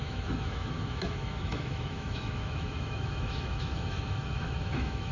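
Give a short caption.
Small handheld electric fan running close by: a steady low rumble of moving air with a faint constant whine.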